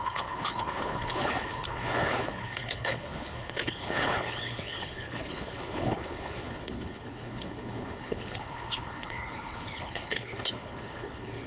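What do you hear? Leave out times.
Sharp clicks and knocks of camp gear being handled.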